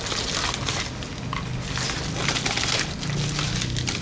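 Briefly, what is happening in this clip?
Plastic-coated padded mailer being handled and turned over, rustling and crinkling with many small sharp crackles.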